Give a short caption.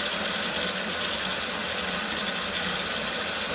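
A steady hiss with a faint hum, unchanging throughout, with no distinct events.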